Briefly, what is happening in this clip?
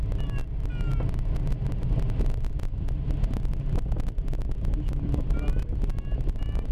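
Steady rush of air in a glider's cockpit in flight, with the audio variometer beeping in tones that rise and fall in pitch, signalling lift as the glider climbs.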